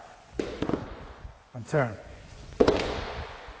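Heavy ViPR rubber training tubes slammed down onto a wooden floor twice, about two seconds apart, each a sharp bang with a short ring after it. The second bang is the louder.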